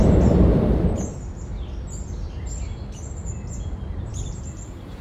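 Steady road noise of a moving car heard from inside the cabin, cut off about a second in; then small birds chirping and calling.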